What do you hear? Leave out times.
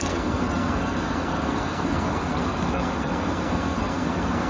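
Steady low mechanical hum with a few short, sharp clicks scattered through it.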